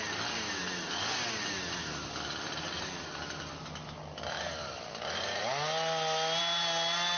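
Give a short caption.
Husqvarna two-stroke chainsaw held at full throttle.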